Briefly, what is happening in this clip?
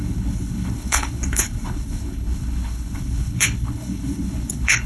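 Congo African grey parrot chewing at a hanging wood-and-corncob foraging toy: about six sharp, irregularly spaced clicks and snaps of beak on wood.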